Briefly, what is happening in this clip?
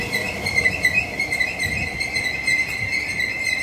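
Merseyrail electric multiple unit running into the station.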